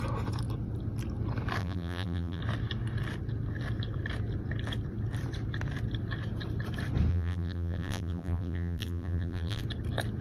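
Biting into a crisp fried tostada shell topped with pico de gallo and lettuce, then chewing it with many small crackling crunches.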